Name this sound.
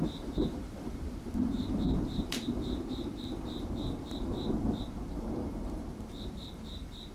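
thunderstorm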